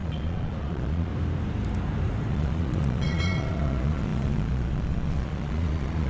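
Busy city street traffic: jeepney, car and motorcycle engines running close by in a steady rumble. A brief high-pitched tone sounds a little past halfway.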